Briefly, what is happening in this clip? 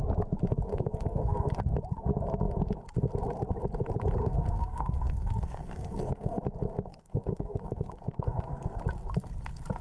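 Muffled underwater rumble and gurgling of water moving around a camera in a waterproof housing as the diver swims, with frequent small knocks and clicks.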